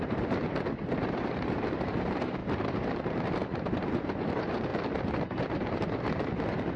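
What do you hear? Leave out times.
Steady wind blasting the microphone held outside a moving Amtrak passenger train, mixed with the train's rush and rumble along the track.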